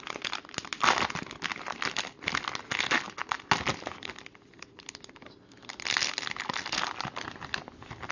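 Plastic wrapper of a 2012 Topps WWE trading-card pack being torn open and crinkled by hand, in irregular crackling bursts that are loudest about half a second in and again around five and a half seconds in.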